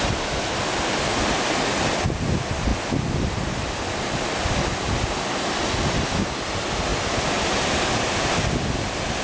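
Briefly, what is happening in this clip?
Waterfall cascading down a rock face into its plunge pool: a loud, steady rush of falling water.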